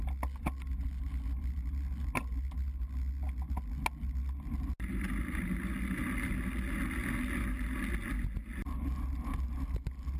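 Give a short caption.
Wind and road noise on a GoPro HD Hero sealed in its waterproof housing on a road bike riding fast on a wet road: a steady deep rumble with a hiss of tyre spray.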